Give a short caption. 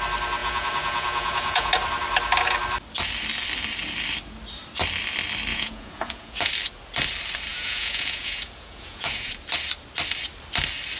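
Scattered sharp clicks and taps from hands handling wires and the plastic casing of an emergency light, over a faint steady hum.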